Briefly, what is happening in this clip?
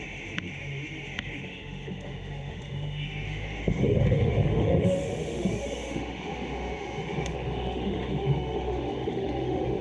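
Scuba diving heard underwater: regulator breathing.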